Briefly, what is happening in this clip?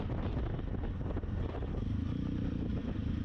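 Motorcycle engine running steadily at road speed, with wind noise rushing and buffeting over the microphone.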